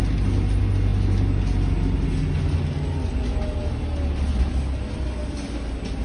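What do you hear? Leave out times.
Volvo 7900 LH diesel-electric hybrid articulated bus's diesel engine running at standstill with a low rumble.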